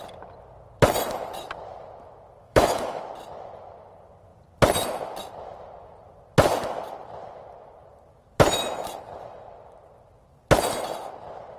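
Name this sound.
pistol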